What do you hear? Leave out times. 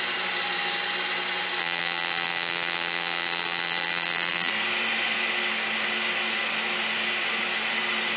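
Ninja Creami ice cream maker processing a frozen pint of pineapple: after a click.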